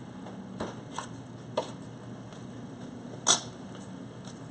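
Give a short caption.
Kitchen knife chopping a red bell pepper on a cutting board: faint, irregular taps.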